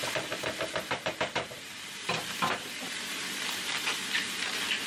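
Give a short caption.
Diced onions sizzling in oil in a frying pan, stirred with a spatula.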